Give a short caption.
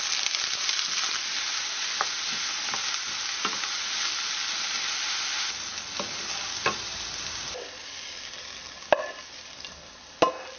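Kitchen cooking sounds one after another: clatters of chopped burdock being handled in a stainless-steel bowl.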